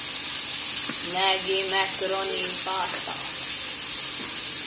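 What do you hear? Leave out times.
Chopped vegetables frying in hot oil in a steel kadai on a gas stove, giving a steady sizzle.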